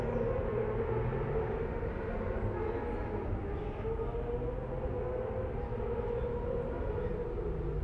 Jacksons Ln, Scarborough, UK - olivers mount road racing 2021 ...
bob smith spring cup ... F2 sidecars practice ... luhd pm-01 mics to zoom h5 ...